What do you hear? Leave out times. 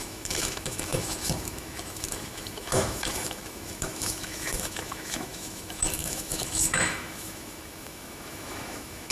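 Light metal clicks, scrapes and clinks, coming in scattered clusters, of a rounded steel pick prying a snap ring out of its groove in a Fox EVOL shock body, above the seal head.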